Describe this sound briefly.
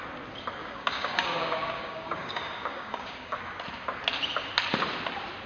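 Table tennis rally: the celluloid ball gives quiet, sharp clicks at an irregular pace as it strikes the bats and the table, with a short ring-out in a large hall.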